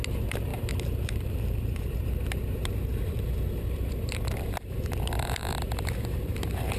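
Light aircraft's piston engine and propeller running steadily on the ground, heard from inside the cockpit as a loud low drone. Scattered clicks and knocks from the camera being handled, the sharpest about four and a half seconds in.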